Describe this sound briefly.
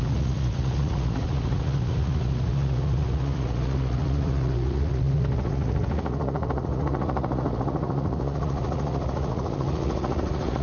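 Helicopter's engine and rotor running steadily, heard from on board: a constant low drone with wavering higher tones over it.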